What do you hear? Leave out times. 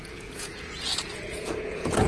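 A uPVC front door with a lever handle pulled shut with a thump.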